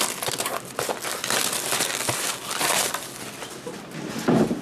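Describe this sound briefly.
Plastic wrapping crinkling and tearing as a sealed box of trading cards is opened, in irregular rustling bursts.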